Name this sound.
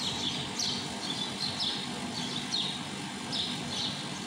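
bird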